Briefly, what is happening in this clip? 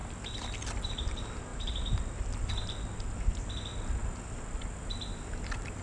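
Insect chirping.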